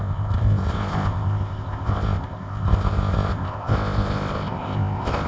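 Zetor tractor's diesel engine running hard under throttle, its note surging and dropping back several times.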